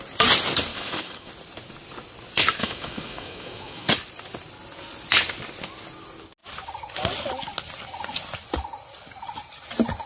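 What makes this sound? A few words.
machete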